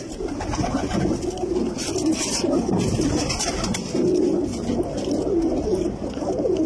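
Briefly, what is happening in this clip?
A loft full of domestic pigeons cooing, many low coos overlapping one another without a break.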